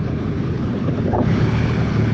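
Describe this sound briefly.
Touring motorcycle's engine running under wind and road noise during a ride through town traffic; the engine note holds steady.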